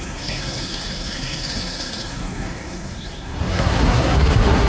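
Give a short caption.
Dusk ambience of scattered bird chirps and a high insect trill.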